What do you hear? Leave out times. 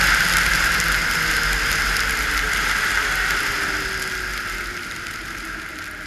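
2006 Arctic Cat F5 snowmobile's 500 cc two-stroke engine accelerating hard at wide-open throttle.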